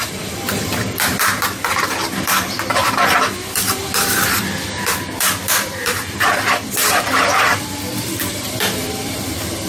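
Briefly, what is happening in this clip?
Metal spoon beating raw eggs with sliced onion and coriander in a ceramic bowl.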